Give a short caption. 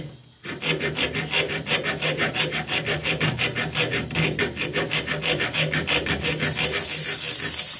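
Rapid back-and-forth sawing strokes cutting through a refrigerator's refrigerant tube at the compressor.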